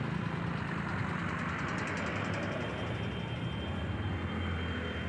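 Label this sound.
traffic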